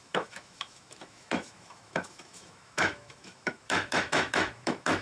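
Wooden knocks as an epoxied wooden handle is driven into a mallet head made from a baseball-bat barrel, its end struck with a block of wood. The knocks come a second or so apart at first, then in a quick run of about four or five a second near the end.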